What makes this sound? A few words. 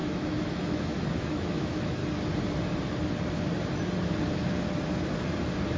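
construction vehicle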